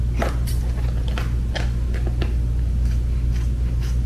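Scissors snipping through a thin flexible plastic cutting board to round off its corners: several short, sharp snips at irregular intervals, over a steady low hum.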